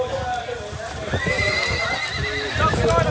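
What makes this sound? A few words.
horse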